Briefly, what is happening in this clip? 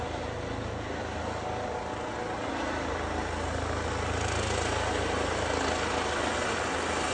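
Airbus EC135 helicopter taking off.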